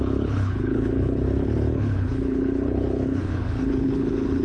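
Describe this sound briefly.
Yamaha Raptor 350 quad bike's single-cylinder four-stroke engine running while riding.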